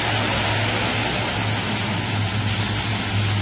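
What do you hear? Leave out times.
Four-engine turboprop airliner's engines and propellers running, growing steadily louder as the aircraft comes closer.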